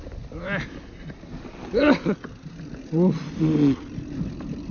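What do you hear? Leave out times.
Mountain bike ridden over a loose sandy dirt track.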